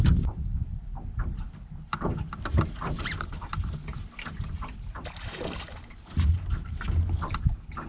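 A released bass splashing into the lake about a second long. Wind rumbling on the microphone follows, with scattered small clicks and knocks.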